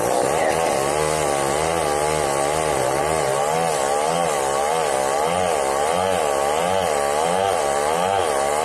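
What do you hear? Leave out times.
Chainsaw cutting into the trunk of a large tree, the engine running hard under load with its pitch rising and falling over and over.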